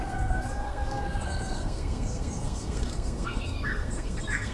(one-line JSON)
{"title": "Warbleton, UK - Cuckoo Calling", "date": "2017-05-25 06:45:00", "description": "Early morning Cuckoo calling. Recorded on Tascam DR-05 internal microphones with wind muff.", "latitude": "50.95", "longitude": "0.31", "altitude": "109", "timezone": "Europe/London"}